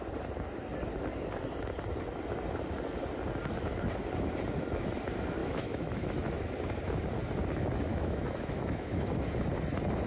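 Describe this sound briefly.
Steam-hauled passenger train running along the rails, heard from a carriage window: a steady rumble of wheels on track with scattered clicks.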